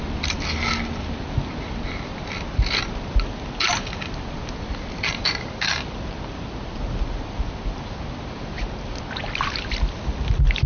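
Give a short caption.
Hands working in shallow water and mud at a bank while making a trap set: small splashes, scrapes and sharp clicks come scattered throughout.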